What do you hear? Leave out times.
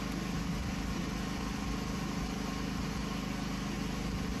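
A small engine running steadily at a constant speed, with occasional soft knocks.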